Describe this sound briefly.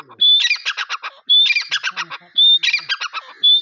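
Grey francolin (teetar) calling.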